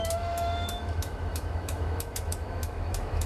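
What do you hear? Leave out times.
Freight train rolling past: a steady low rumble under a regular clickety-clack of wheels over rail joints, the clicks coming faster as it goes.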